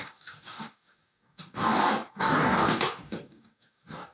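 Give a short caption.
Irregular scraping and crunching handling noises in several short bursts.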